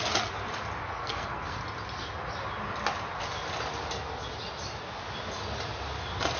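A few light clicks and clinks from a stainless steel bowl being handled while grated coconut is pinched out of it by hand: some near the start, a few around two and a half to three and a half seconds in, and a cluster just before the end.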